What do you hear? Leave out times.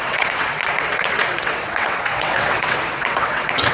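Scattered light clapping between points, mixed with the sharp clicks of table tennis balls from other tables in the hall.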